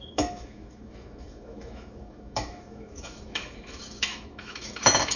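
Wooden spoon stirring bread dough in a glass mixing bowl, knocking and clinking against the glass: scattered light knocks, with a louder cluster near the end.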